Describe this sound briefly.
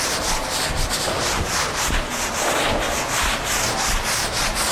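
Blackboard duster rubbing chalk writing off a blackboard in quick, continuous back-and-forth strokes.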